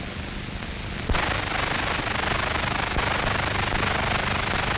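Hiss and crackle of an old optical film soundtrack with no programme sound, with a sharp pop about a second in and a fainter one a couple of seconds later.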